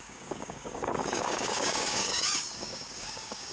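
FPV quadcopter flying close by, its motors and propellers whining and sliding up and down in pitch with throttle. It is loudest in a pass from about one to two and a half seconds in, ending in a quick rising whine, then fainter as it moves off.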